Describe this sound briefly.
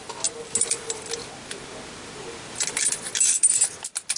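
A bunch of keys on a ring jangling against an Abus padlock as it is handled, in four short bursts, with quieter metallic clicks and handling in between.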